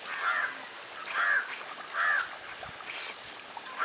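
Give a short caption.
Birds calling.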